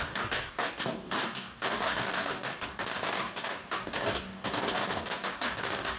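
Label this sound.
firecrackers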